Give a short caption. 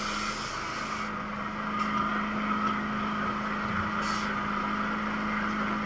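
Heavy truck driving, heard from inside the cab.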